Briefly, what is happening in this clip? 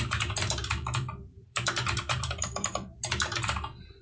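Typing on a computer keyboard.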